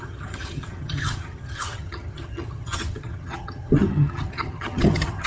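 Close-up chewing and crunching of raw tespong leaves and stems, with many small wet mouth clicks. Two brief falling squeaky notes come about three and a half and four and a half seconds in.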